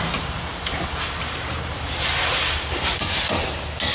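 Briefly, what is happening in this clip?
Scattered clicks and knocks of tools and metal parts being handled during suspension reassembly, over a steady low hum.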